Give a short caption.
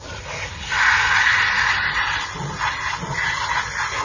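Garden hose spray nozzle jetting water onto a removed fabric yurt window to wash it: a steady hiss, louder in two stretches.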